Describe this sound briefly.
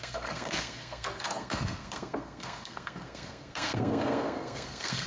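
Irregular clicks, knocks and light jangling.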